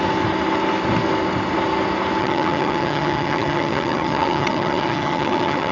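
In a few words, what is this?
electric motorbike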